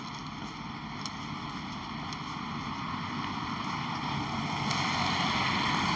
Sound effects > Vehicles
car ppassing 17
Sound of a car passing by in wet, cool weather, with winter tires on the car. Recorded using a mobile phone microphone, Motorola Moto G73. Recording location: Hervanta, Finland. Recorded for a project assignment in a sound processing course.
vehicle, car, drive